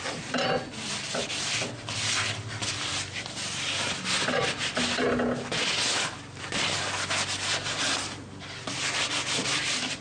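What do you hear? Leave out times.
A paper towel wiped and rubbed over the wooden body of an antique hand plane, in a run of short scratchy strokes. Four sharp knocks come from the plane being handled on the wooden workbench.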